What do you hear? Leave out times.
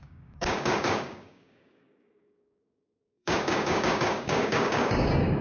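Springfield Armory M1A SOCOM 16 CQB, a semi-automatic rifle in 7.62 NATO, fired in quick strings.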